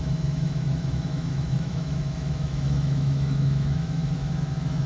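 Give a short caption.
Automatic fabric-cutting machine running as it cuts fabric, with a steady low hum.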